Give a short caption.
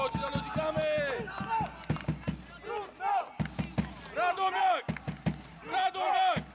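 Voices shouting across a football pitch during play: loud calls.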